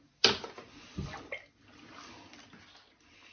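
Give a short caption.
A metal ladle scraping and clinking against a stainless steel pan, with several sharp clinks, as a runny mixture of melted lard, seeds and nuts is scooped out and dropped wetly into a foil tray.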